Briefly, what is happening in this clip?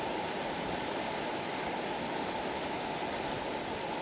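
Mastallone river flowing: a steady, unbroken rush of running water.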